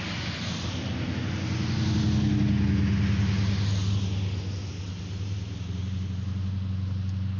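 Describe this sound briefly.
A car passing on the road.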